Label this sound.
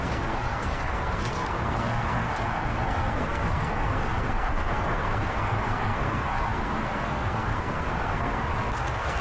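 footsteps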